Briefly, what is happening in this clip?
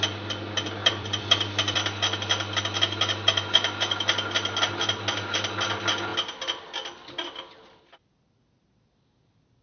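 A single sharp click.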